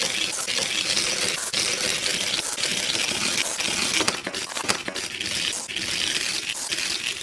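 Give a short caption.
A continuous clattering rattle made up of many small, rapid clicks.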